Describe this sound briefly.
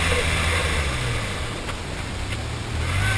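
Suzuki Jimny's engine pulling at low speed up a snowy slope, its note stepping up and down as the driver works the throttle.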